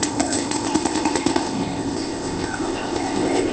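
Paintball marker firing a rapid string of about fourteen shots, roughly ten a second, beginning a moment in and lasting about a second and a half.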